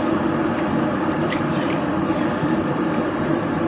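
Kettle heating towards the boil: a loud, steady rushing rumble, with a few faint knocks of a wooden spoon stirring vegetables in the slow cooker.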